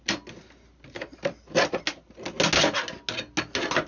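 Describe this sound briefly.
Sharp clicks, knocks and rattles of a screwdriver and the hard-drive cage being worked loose in a Compaq desktop's drive bay.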